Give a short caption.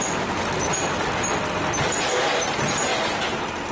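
Scania N230UD double-decker bus driving along, its diesel engine and road noise heard from inside the passenger cabin, with a few short high squeaks scattered through it.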